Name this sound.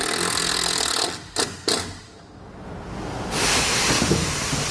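cordless drill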